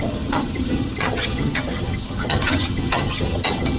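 Diced potatoes and onions sizzling on a Blackstone 22-inch griddle's steel top, while metal spatulas scrape and clack against the plate in short, irregular strokes.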